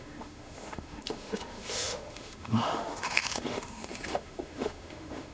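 Close-up eating: crunching and chewing of food, with scattered small clicks and crackles.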